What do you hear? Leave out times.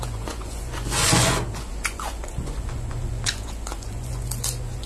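Close-up chewing and biting of crisp raw salad vegetables: scattered crunches and small clicks.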